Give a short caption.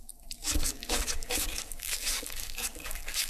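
A knife cutting at the joint of a raw chicken wing while the bone is twisted back and forth, giving wet crackling and tearing from the cartilage and tendons.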